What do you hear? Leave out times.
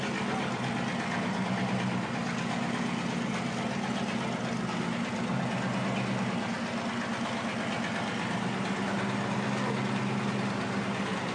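Engine of a 1957 Mack B-model tiller ladder fire truck running at low revs as the truck moves slowly, a steady low drone.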